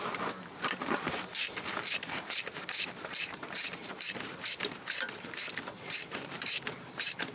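Ratchet wrench clicking in quick short back-strokes, about two to three a second, starting about half a second in, as a nut at the ignition coil mount of a 1960 Jeep engine is turned.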